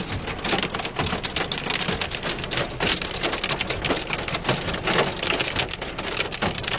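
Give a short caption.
Hail and heavy rain hitting a car's roof and glass, heard from inside the car: a loud, steady patter dotted with many sharp hailstone clicks.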